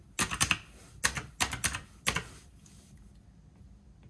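Keys of a retro typewriter-style desktop calculator pressed in a quick run of about ten sharp clicks, grouped in short bursts, stopping a little after two seconds in.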